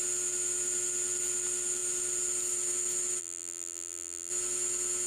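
Steady background hum with a constant high-pitched whine above it, unchanging throughout, with no other sounds.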